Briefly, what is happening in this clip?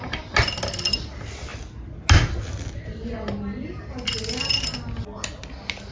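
Metal hand tools knocking and clinking against a pressure-washer pump clamped in a steel bench vise.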